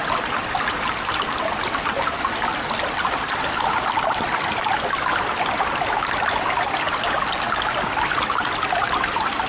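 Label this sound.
stream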